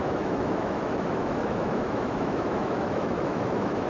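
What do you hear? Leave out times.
Steady, even rushing of wind on the microphone.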